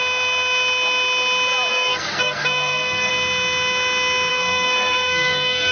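A car horn held down in one long steady blare, broken off briefly about two seconds in and then held again, over the noise of a slow line of traffic.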